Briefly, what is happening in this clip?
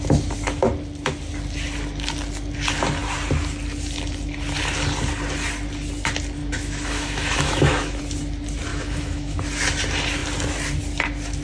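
Spatula stirring and scraping a thick, stiff cocoa cake batter around a plastic mixing bowl, with sharp knocks now and then as the spatula strikes the bowl's side.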